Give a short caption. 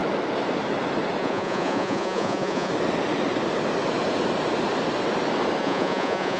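Sea surf breaking on a beach: a steady, even rush of waves.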